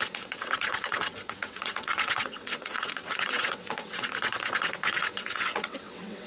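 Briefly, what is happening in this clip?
A spoon scraping and knocking thick puree out of a blender jug.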